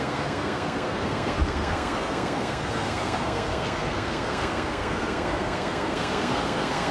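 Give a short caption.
Rushing, churning water in a river rapids ride's channel, a steady even rush.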